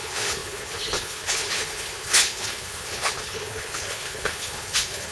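Footsteps scuffing on concrete and light clicks and rattles of a duty belt and training rifle as a man shifts his stance and turns, with one sharper click about two seconds in, over a faint steady hum.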